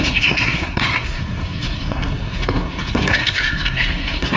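Tennis ball struck by racquets and bouncing on a hard court during a fast doubles rally: several sharp pops at uneven intervals, the loudest about a second in, with short squeaks of shoes on the court between shots.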